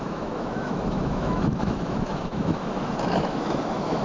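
Wind rushing over the microphone together with the wash of ocean surf, a steady noisy rush.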